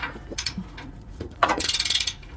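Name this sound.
ratchet wrench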